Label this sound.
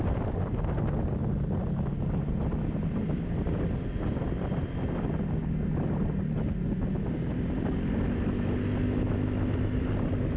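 UTV engine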